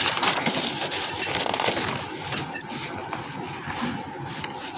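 Paper rustling as sheets are shifted on a clipboard, with a few light clicks and taps in the first half.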